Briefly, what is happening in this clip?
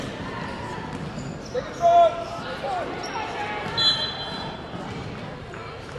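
Basketball bouncing on a gym floor during play, with voices echoing in the large hall and a few short sharp calls or squeaks.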